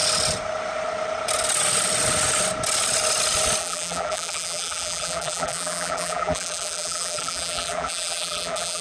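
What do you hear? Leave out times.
Wood lathe's electric motor starting up, its whine rising and settling into a steady hum.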